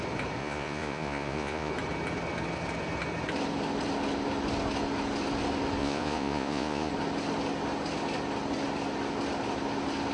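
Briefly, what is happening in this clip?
Class 37 diesel-electric locomotive's English Electric V12 engine idling, a steady drone with a high steady whistle above it, while railway coaches roll past on the adjacent line.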